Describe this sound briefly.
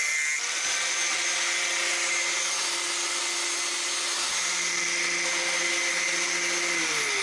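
Angle grinder with a cutting disc slicing through a metal tube, a steady high-pitched whine over gritty cutting noise.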